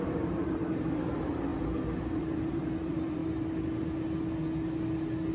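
Schiess Froriep vertical turret lathe running with a steady hum, its large table spinning down and coming to a stop near the end.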